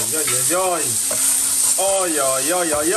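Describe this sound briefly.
Diced meat and onions sizzling in a frying pan while a plastic spatula stirs and scrapes them, with frequent light clicks of the spatula against the pan.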